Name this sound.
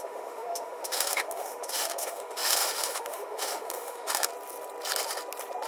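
gravel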